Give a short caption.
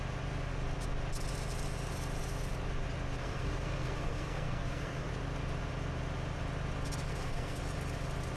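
Electric arc welding on a tractor's hydraulic lift cylinder, in several short bursts of crackling hiss. A steady low hum runs underneath.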